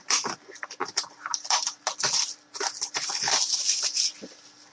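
Cellophane shrink-wrap being torn and peeled off a trading card box: a run of crinkling, ripping rustles.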